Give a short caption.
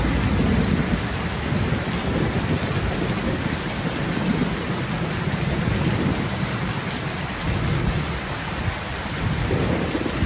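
Heavy rain falling steadily.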